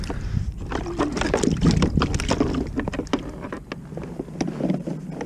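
Wind rumbling on the microphone over a kayak, with a quick run of clicks and knocks from handling the rod, reel and gear on the deck, busiest in the middle, and a sharp knock near the end.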